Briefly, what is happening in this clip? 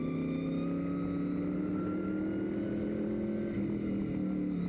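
Vintage modified race car's engine at racing speed, heard from inside the cockpit: loud.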